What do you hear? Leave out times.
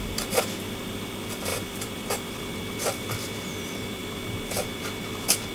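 Small paring knife cutting notches into thin apple peel on a wooden cutting board: scattered light clicks and taps as the blade cuts through the skin and meets the board.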